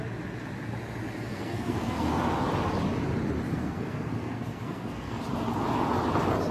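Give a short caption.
Street traffic.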